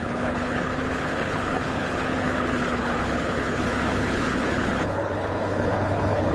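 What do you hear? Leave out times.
Steady rush of wind and vehicle noise through an open car window, with a low engine hum underneath.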